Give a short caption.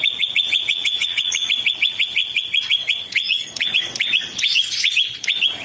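A caged prinia (prenjak) singing: quick chirping phrases and trills.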